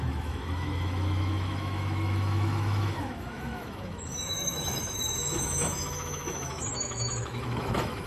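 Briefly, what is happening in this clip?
Peterbilt 520 automated side-loader garbage truck running as it pulls up.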